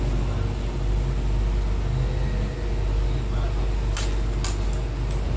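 Steady low background hum, with three or four sharp clicks between about four and five seconds in, from a cockatiel's claws on the keys of a laptop keyboard.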